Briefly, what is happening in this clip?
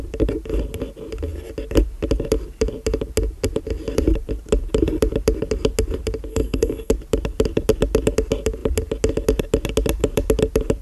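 Fingers scratching rapidly on the body and grille of a small Rode USB desktop microphone, picked up as close contact noise with a handling rumble.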